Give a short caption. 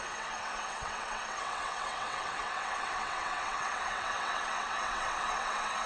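Handheld electric heat gun running steadily, blowing hot air to warm the tank and the adhesive grip pad so the pad turns pliable.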